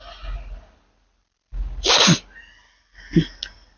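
A person sneezing once about one and a half seconds in, after a short breath in, followed by a shorter, quieter burst about a second later.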